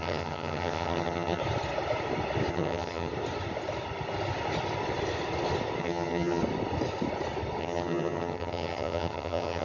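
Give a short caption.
Freight train of stake wagons rolling over a rail overpass: a steady rumble of wheels with a continuous fast clatter.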